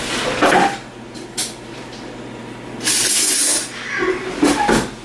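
Knocks and a brief hiss: a sharp knock about a second in, a short hissing rustle around three seconds, then two quick knocks near the end.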